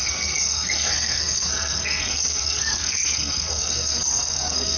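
Forest insects keeping up a steady high-pitched drone, with a pulse in it about every second. A few short, high chirping calls sound over it.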